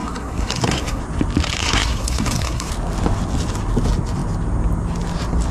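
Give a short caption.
Fabric curtain rustling as a hand presses its Velcro (hook-and-loop) edge onto the van's side trim.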